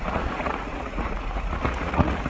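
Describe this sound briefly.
Mountain bike riding down a rocky dirt singletrack: tyres crunching over loose stones and dirt, with many small clicks and knocks from the bike rattling over rocks and a constant low rumble.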